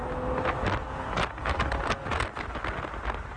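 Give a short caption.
BMW 335is twin-turbo straight-six pulling away.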